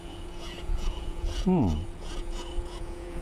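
Rudder servo on an RC helicopter buzzing with a steady hum while powered and driven from the transmitter, with a steeply falling whine about one and a half seconds in as it moves against finger pressure on its linkage. It is being checked for stripped gears and shows no problem so far.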